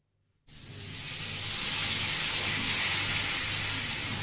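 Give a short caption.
Chilra batter sizzling on a hot oiled tawa.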